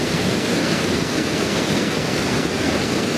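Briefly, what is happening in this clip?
Water pouring over a stone river weir: a steady, unbroken rush of white water with no pauses or changes.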